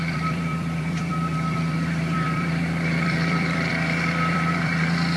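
Steady mechanical hum of a ski-area conveyor-belt (magic carpet) lift's drive, a low drone with a thin whine above it; it stops shortly before the end, followed by a brief knock.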